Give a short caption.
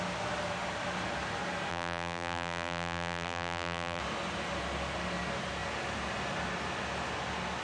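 Steady rushing noise with a low hum underneath, unchanging in level.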